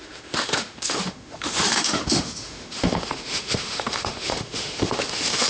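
Rummaging in a cardboard box of packaging: paper rustling with irregular light scrapes, clicks and knocks.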